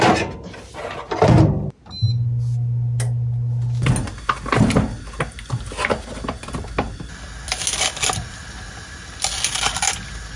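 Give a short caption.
Kitchen food-prep handling noises.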